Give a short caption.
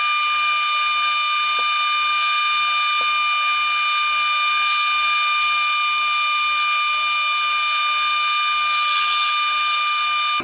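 Metal lathe running and turning a steel drive pulley under a light cut.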